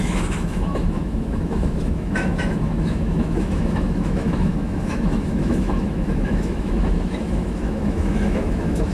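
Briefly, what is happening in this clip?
Freight train cars, covered hoppers and a tank car, rolling past close by: a steady loud rumble of steel wheels on rail, with scattered sharp clicks of wheels over rail joints.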